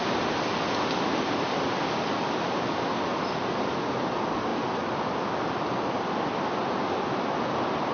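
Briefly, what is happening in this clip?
Steady, even background hiss of outdoor ambience with no distinct events.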